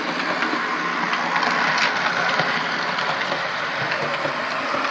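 Märklin HO model diesel locomotive running on plastic C-track with stainless steel rails: a steady whirr of its electric motor and gears with the rattle of its wheels on the rails.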